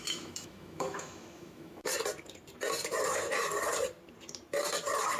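Steel spoon clinking and scraping against a small steel bowl, then stirring juice in a steel bowl, with the spoon swishing through the liquid and scraping the sides.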